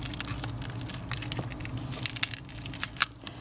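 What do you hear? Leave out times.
Shattered screen glass and adhesive of a Galaxy S5 crackling and clicking as the broken display is handled and lifted from the phone's frame, many small irregular clicks over a steady low hum.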